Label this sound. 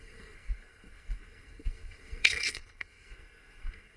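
footsteps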